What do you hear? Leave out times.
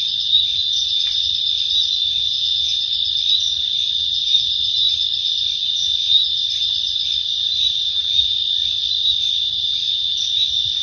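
Steady, high-pitched chorus of night insects, a continuous fast-pulsing trill that does not let up.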